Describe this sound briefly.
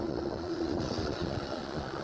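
E-class tram rolling along the street rails at close range, its wheels and running gear giving a steady rumble with a faint steady hum.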